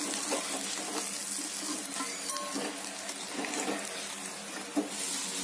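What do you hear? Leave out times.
Pieces of fish frying in hot oil in a black kadai.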